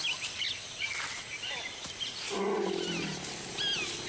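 Asian elephant giving a short, low call about two and a half seconds in, under a second long and trailing off, with faint high chirps scattered around it.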